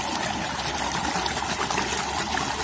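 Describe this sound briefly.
Steady trickle of running water.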